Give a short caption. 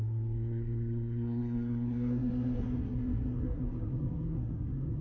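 Honda H22A Euro-R 2.2-litre VTEC inline-four with a 4-2-1 header and 3-inch exhaust, heard from inside the cabin pulling at a steady part-throttle cruise.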